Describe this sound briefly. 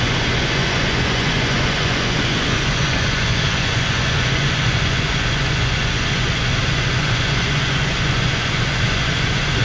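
Helicopter in flight, heard from inside the cabin: the engine and main rotor run at a steady drone, with a constant low hum and a higher whine above it.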